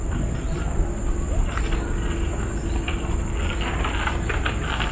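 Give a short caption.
Dusk insects, crickets or cicadas, keeping up a steady high-pitched drone, with a few short clicks.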